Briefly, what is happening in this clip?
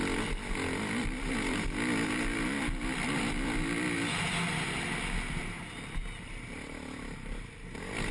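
Motocross bike's engine heard from an onboard camera on the bike, revving hard and falling back again and again as the rider accelerates, shifts and backs off over the track.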